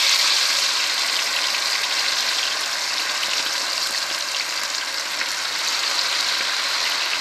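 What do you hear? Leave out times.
Marinated, besan-coated chicken pieces deep-frying in hot ghee.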